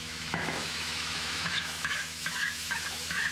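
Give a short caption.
Stir-fry of pig intestines and green beans sizzling in a large wok over high heat, with a spatula scraping and tossing the food in quick, irregular strokes.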